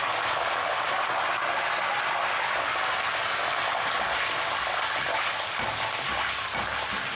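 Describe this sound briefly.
Fresh curry leaves dropped into hot oil in a kadai with frying green chillies.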